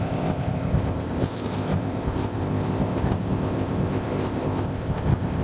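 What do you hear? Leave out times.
Onboard sound of an RC FPV plane in flight: wind rushing over the camera microphone.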